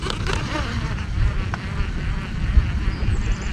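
Baitcasting reel being cranked to retrieve a topwater lure, a light steady whirring, over a low rumble of wind on the microphone.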